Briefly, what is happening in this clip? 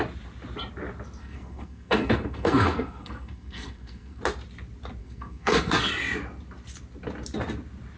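Scattered knocks, clunks and brief rustling of objects being handled at close range.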